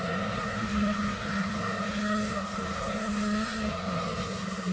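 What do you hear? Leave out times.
Brushless motors and propellers of an iFlight Nazgul Evoque 5-inch FPV quadcopter, heard from its onboard camera in flight: a loud, continuous buzzing tone whose pitch rises and falls as the throttle changes.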